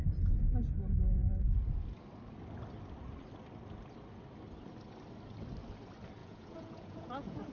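Low car cabin road rumble for about two seconds, then a sudden cut to a steady rush of river water around an inflatable raft.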